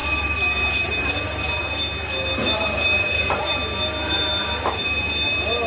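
Temple bell ringing steadily during the puja, its high ringing tones held over a constant low electrical hum, with faint murmured voices.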